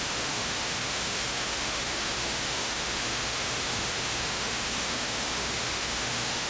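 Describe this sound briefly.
Steady, even hiss of radio static with no signal or voice on it.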